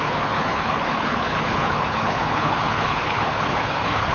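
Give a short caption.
A bus running at steady speed: a constant low engine hum under even road and running noise, with no change in pitch or level.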